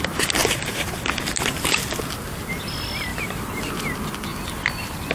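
Steady outdoor background noise with a few sharp, irregularly spaced clicks and scuffs, and faint bird chirps about halfway through.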